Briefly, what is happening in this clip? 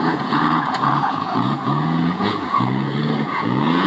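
Off-road 4x4 engines revving up and down again and again as the vehicles climb and drop over a dirt course, the pitch rising and falling in repeated swells.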